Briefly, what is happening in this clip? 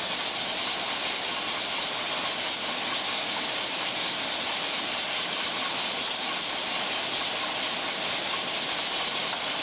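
Rotary bottle filling and capping machine running: a steady, even hiss and whir that does not change.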